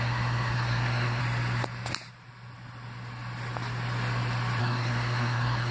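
Microwave oven running with a steady low hum and fan noise. Two sharp clicks come about one and a half seconds in, after which it runs quieter. Near the end the hum dies away with a click as the oven shuts off.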